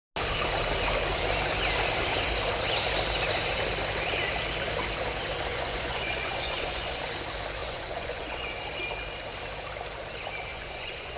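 Outdoor nature ambience: birds chirping over a steady high drone and a background hiss, starting after a moment's silence and slowly fading.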